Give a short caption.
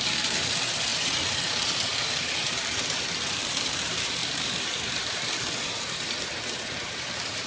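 N scale model locomotive running along its track: a faint, thin high-pitched motor whine with occasional light clicks, over a steady hiss.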